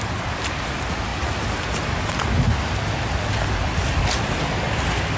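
Steady rush of the Yellowstone River flowing fast over a rocky bed, with wind buffeting the microphone.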